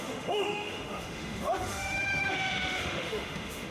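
People shouting during a karate kumite bout. There is a short call about half a second in, a sharper shout a little later, then a longer high-pitched call.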